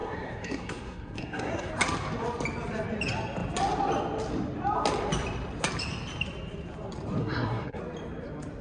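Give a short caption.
Badminton racket strikes on a shuttlecock during a doubles rally.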